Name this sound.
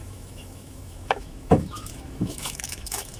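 frying pan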